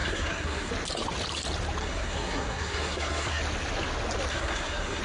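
Steady low rumble with running, lapping water noise, with a short knock about a second in.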